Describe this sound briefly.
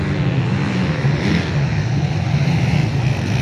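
Enduro motorcycle engines running hard, their pitch rising and falling quickly and repeatedly as the riders work the throttle.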